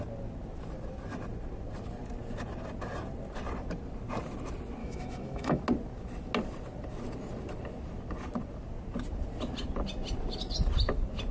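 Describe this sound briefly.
Metal tool and bolt clicking against a BMW E36 door latch striker as the striker bolt is fitted by hand: scattered light taps.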